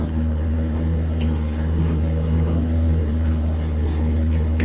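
Steady low drone of a boat's inboard engine heard from inside the cabin, with a few faint clicks near the end.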